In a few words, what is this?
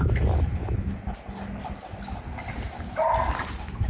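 dog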